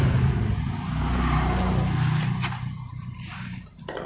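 A motor vehicle engine running nearby, a low steady hum that fades away over the last second or so, with a couple of light clicks about halfway through.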